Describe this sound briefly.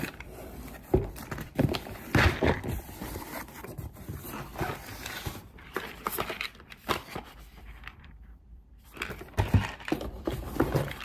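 Cardboard and paperboard packaging being handled.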